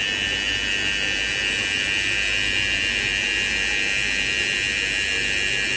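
Gallettz Prinet Slim cordless hair trimmer switched on just after the start and running at a steady speed with a high-pitched whine, its blade freshly oiled.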